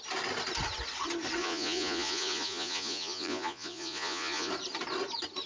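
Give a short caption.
Chickens clucking, with many short high chirps throughout. Scattered knocks and clatter come in between.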